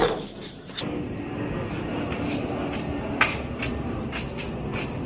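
Small motorbike engine starting about half a second in and then running steadily as the bike moves off, after a couple of knocks.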